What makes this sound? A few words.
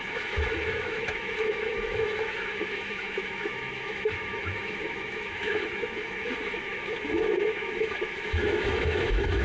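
swimmer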